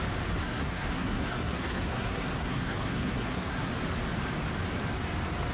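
Steady outdoor city ambience: a low rumble of distant road traffic, with no clear single event.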